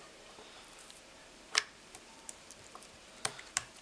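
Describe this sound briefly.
Hands patting and spreading oiled dough thin on an oiled glazed clay dish: a run of soft, irregular slaps and squishes.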